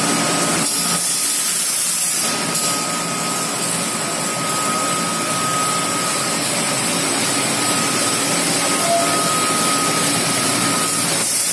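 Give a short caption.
Honeycomb paperboard production line running.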